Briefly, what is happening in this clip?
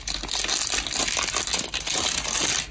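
Thin clear plastic packaging bag crinkling and tearing as it is pulled open by hand.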